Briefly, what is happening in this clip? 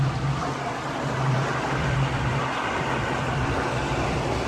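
Motorboat running at speed: a steady engine drone mixed with water rushing past the hull and wind buffeting the microphone.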